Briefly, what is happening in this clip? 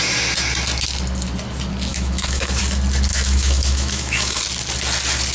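A few sharp snips of scissors cutting the seal on a small metal blind-box canister.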